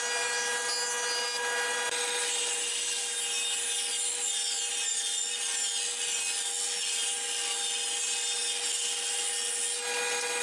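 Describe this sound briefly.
Stationary woodworking machine running with a steady whine while wood is cut on it, the cutter's hiss sitting over the motor tone. The sound changes abruptly a few times.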